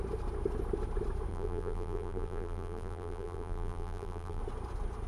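Cessna 172R's four-cylinder Lycoming engine idling just after a cold start, heard from inside the cabin as a steady low drone with a faint pulsing that evens out.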